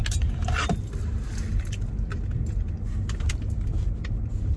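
Car cabin noise while driving: a steady low rumble from the engine and tyres, with a few light clicks and taps.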